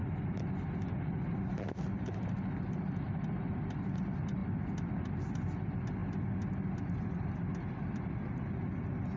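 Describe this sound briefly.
Steady road and engine noise of a moving car heard from inside the cabin: a continuous low rumble with a few faint clicks.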